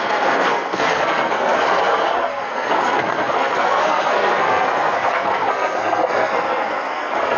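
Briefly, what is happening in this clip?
CAT M315C wheeled excavator at work: its bucket scrapes and scoops through stony soil with a steady, dense rattle of gravel and many small clicks and clanks over the running machine.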